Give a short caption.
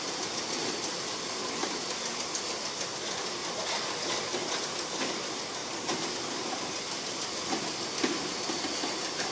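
Bottle sorting and conveying line running: the rotary table and curved slat conveyor carry empty plastic bottles with a steady mechanical clatter of bottles knocking together over a continuous hiss. A faint high-pitched whine runs under it.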